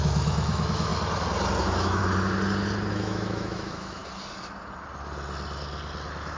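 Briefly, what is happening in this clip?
Heavy diesel trucks drive past one after another, their engines pulling away through a junction.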